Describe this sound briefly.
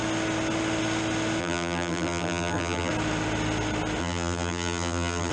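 New Holland TN70 tractor's diesel engine running steadily under load, driving a PTO drum mower through thick standing hay.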